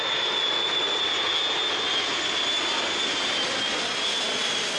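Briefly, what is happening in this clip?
Jet noise from a formation of five Kawasaki C-1 military transports, each with two Pratt & Whitney JT8D turbofans, flying low overhead. It is a steady rushing sound with a high whine that slowly falls in pitch as the planes pass and move away.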